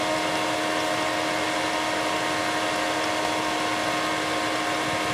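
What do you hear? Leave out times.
Water boiling vigorously in a metal can heated by an induction heater's work coil, over a steady hum with fan-like noise.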